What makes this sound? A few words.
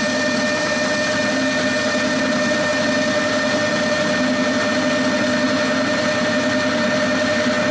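metal lathe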